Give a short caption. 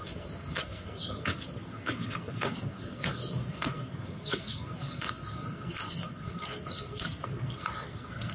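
Footsteps on stone paving and stone steps, sharp clicking steps at a walking pace, with faint bird chirps in the background.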